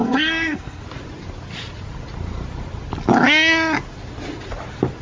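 Kitten meowing twice: a short meow right at the start, then a louder, longer meow about three seconds later. A sharp click sounds near the end.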